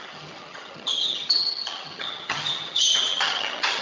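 Table tennis rally: the plastic ball clicking sharply off the bats and the table in quick alternation, starting about a second in, about two to three hits a second, with a short ping after each.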